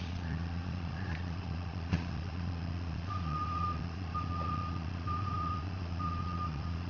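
A heavy truck's engine runs steadily, with a single sharp knock about one and a half seconds in. About two and a half seconds in, a truck's back-up alarm starts beeping, about one beep a second.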